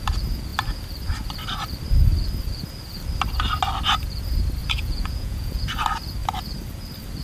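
Night insects trilling steadily in a high, pulsing tone, over the sharp pops and crackles of a wood campfire, with the densest bursts of crackling about three and a half and six seconds in.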